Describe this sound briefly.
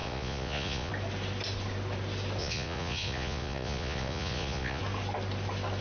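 A puppy licking and lapping at cream cheese: scattered soft wet licks and small sharp clicks, over a steady low hum.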